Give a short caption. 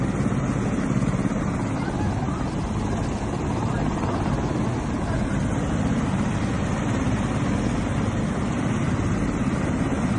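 Steady, loud rumble of military helicopters flying low overhead.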